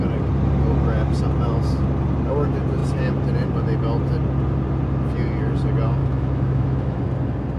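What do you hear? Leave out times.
Truck's diesel engine running under way, heard from inside the cab, its note stepping in pitch a few times. A voice is heard at times over it.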